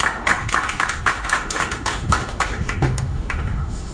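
Hand clapping: sharp, irregular claps several times a second, thinning out near the end.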